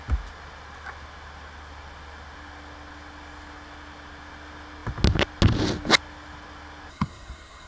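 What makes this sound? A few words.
laptop clicks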